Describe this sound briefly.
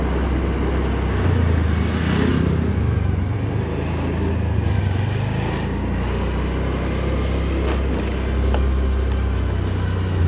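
Train running past at close range: a steady loud rumble with a low hum that shifts in pitch now and then.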